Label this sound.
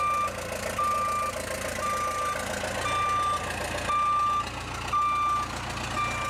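diesel truck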